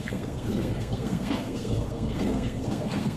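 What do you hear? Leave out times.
Dishwasher running its wash cycle, water sloshing and spraying inside over a steady low rumble. The tub is overfilled with suds from hand dishwashing soap, foam spilling out of the door.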